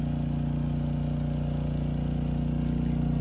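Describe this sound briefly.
An engine running steadily with a low hum, its speed drifting up and down a little.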